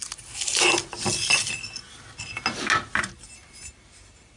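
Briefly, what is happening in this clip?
Clamps being undone and aluminium plate and offcuts handled on the bench: an irregular string of sharp metallic clicks, clinks and clatters, some in short rattling clusters, with the router switched off.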